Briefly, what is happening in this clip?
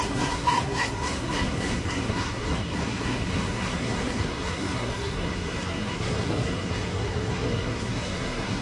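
Double-stack intermodal freight train's well cars rolling past with a steady rumble and regular clicking of the wheels.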